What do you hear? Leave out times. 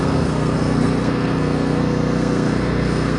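Align T-Rex 450 XL CDE electric RC helicopter flying at a distance: a steady buzz of its rotor and electric motor, a hum of several low tones that hold their pitch.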